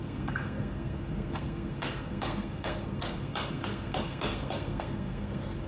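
African grey parrot clicking, a run of about ten short clicks at two to three a second that starts about one and a half seconds in and stops near the end.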